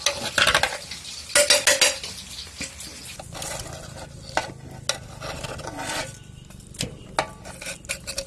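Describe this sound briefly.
A steel knife scraping and clicking against the cups of an aluminium idli plate, prising out eggs steamed in it, with clinks of metal on metal.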